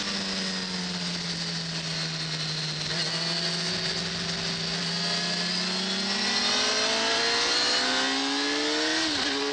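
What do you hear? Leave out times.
2006 Kawasaki ZX-10R's inline-four engine at speed on a race track.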